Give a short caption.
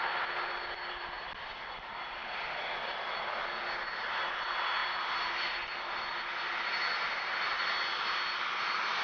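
Twin turbofan engines of a Condor Boeing 767-300 at taxi power as the airliner rolls past.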